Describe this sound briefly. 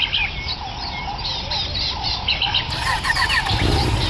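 Many birds chirping, a dense chatter of quick, high twitters throughout.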